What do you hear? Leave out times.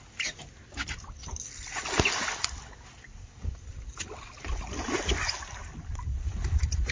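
Water splashing as a hooked redfish thrashes at the surface beside a boat, over a steady low rumble, with scattered sharp clicks.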